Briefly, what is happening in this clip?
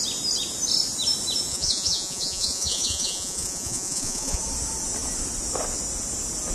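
Summer outdoor ambience.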